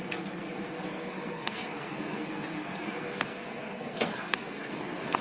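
Food frying in a pan, a steady sizzle with a low hum underneath. A few sharp clicks and knocks cut through it.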